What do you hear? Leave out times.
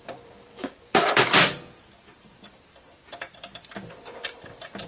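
Small steel engine parts clinking against each other and on a steel workbench as they are handled by hand during assembly of a Harley knucklehead crankcase.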